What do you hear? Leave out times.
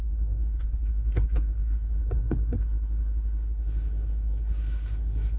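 Steady low rumble inside a parked electric car's cabin, with scattered light clicks.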